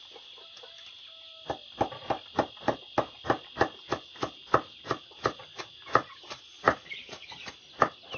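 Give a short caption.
Cleaver chopping leafy greens on a wooden board.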